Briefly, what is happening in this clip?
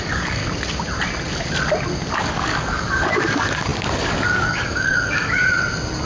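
Birds chirping and calling over trickling stream water.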